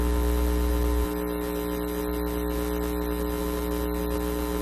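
Steady electrical mains hum from a hall's sound system, a low drone with a buzz of evenly spaced overtones. Its deepest part drops in level about a second in.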